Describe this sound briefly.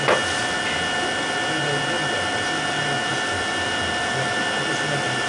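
Steady hiss with a few faint steady tones, broken by about six sharp clicks.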